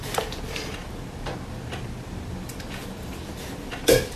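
A few faint light taps and clicks as small plastic toiletry bottles are handled and set down, with a louder knock about four seconds in.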